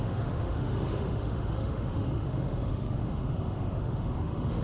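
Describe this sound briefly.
Steady road and wind noise from riding a motor scooter in dense motorbike and car traffic.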